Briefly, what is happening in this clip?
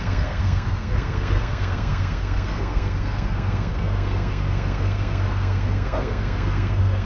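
Boat motor running steadily, a constant low hum, with wind buffeting the microphone and water washing along the hull.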